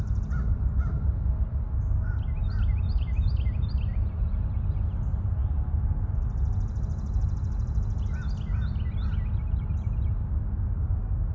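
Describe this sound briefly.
Birds calling, with repeated crow-like caws, over a steady low rumble like wind.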